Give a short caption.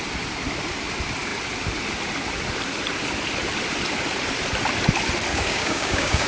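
Shallow river running over rocks, a steady rushing and babbling that grows louder as the camera draws near the water. A few low thumps are scattered through it.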